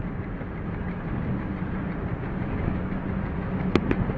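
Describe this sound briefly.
ČD class 731 diesel locomotive running steadily as a banker pushing at the rear of a heavy freight train of about 1900 tonnes.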